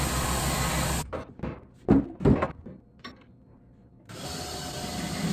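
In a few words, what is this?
belt grinder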